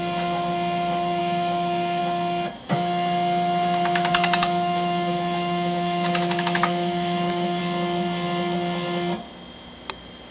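Stepper motors of a DEGEM robot trainer running with a steady whine that drops out briefly about three seconds in, then resumes. Two short runs of rapid clicking come midway. The whine cuts off suddenly near the end.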